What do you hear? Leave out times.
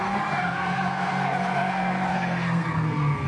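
A car engine revving up and down repeatedly while its tyres squeal in a skid, the wheels spinning.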